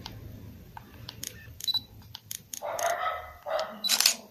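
Canon DSLR with an EF 50mm f/1.8 STM lens being half-pressed and fired: light clicks, two short high focus-confirmation beeps, and sharp shutter-and-mirror clacks about three and four seconds in. A dog barks a few times between them.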